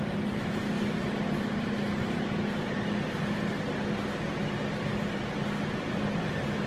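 Steady hum and hiss of running machinery, with a constant low tone and no punch strokes.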